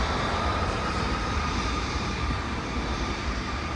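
Steady rumble of road traffic on a busy highway, with a city bus driving past close by. A steady high whine joins in after about a second and a half.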